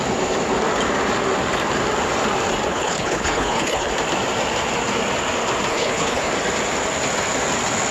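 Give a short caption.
Vintage O scale model of a Pennsylvania Railroad GG1 electric locomotive, cast bronze, running steadily around the layout with cast-aluminum passenger cars on three-rail track. It makes a continuous rolling rumble of metal wheels on the rails, with scattered faint clicks.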